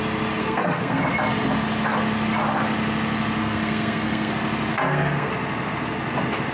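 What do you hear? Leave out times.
Caterpillar hydraulic excavator's diesel engine running steadily while the boom and bucket move.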